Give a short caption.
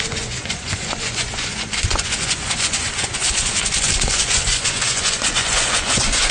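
Stone roof roller rolling over a packed-earth roof, a continuous gritty crackling crunch as it compacts the mud to seal it against rain.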